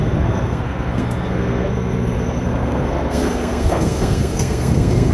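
A steady low mechanical hum, like an engine or motor running, over a rumbling background; a short knock sounds about three and a half seconds in.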